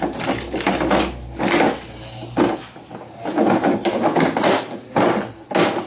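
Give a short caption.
Plastic front bezel of an LCD TV being pressed down and snapped onto the panel: an irregular run of clicks and knocks as its clips seat along the edges.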